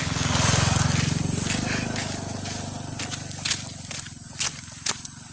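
A motorcycle engine passing by, loudest about a second in, then fading away.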